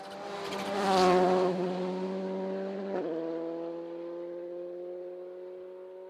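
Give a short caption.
Rally cars passing at speed one after another on a tarmac stage, engines revving hard and rising through quick upshifts.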